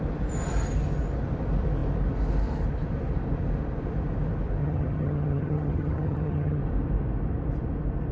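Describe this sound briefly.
Steady low rumble of a car's engine and tyres on the road, heard inside the moving car's cabin.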